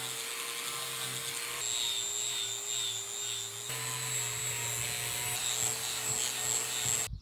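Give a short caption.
Sharp metallic clicks and knocks as a stainless steel griddle plate's handle tabs are bent with pliers.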